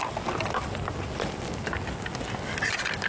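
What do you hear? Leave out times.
Wooden spatulas stirring and turning shellfish on a stainless steel cooking tray, with irregular clinks and scrapes of shells against each other and the metal, over a steady hiss of the seafood steaming.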